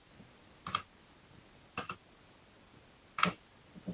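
Three faint, sharp computer clicks over near silence, about a second apart; the second is a quick pair.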